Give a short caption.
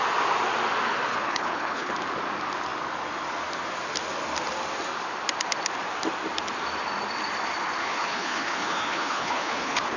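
Road traffic: several cars pass one after another, each a swelling and fading whoosh of tyres and engine over a steady traffic hum.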